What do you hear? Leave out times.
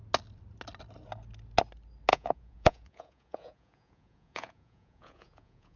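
Large knife chopping the tips off snail shells on a wooden chopping block: sharp, irregular knocks and cracks, sometimes close together.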